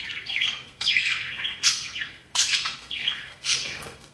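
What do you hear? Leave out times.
Budgerigars chirping and chattering.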